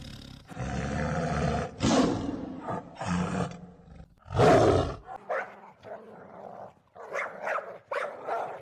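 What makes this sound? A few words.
tiger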